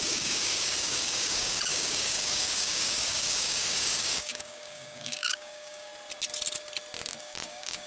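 Electric heat gun blowing steadily for about four and a half seconds, with a thin high whine over its hiss, then switched off. A run of light, irregular hammer taps on the sewing machine's metal parts follows. The heating and tapping work to loosen a stuck part that is being levered off.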